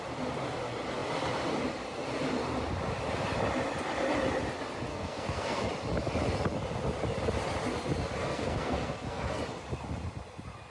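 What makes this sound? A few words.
freight train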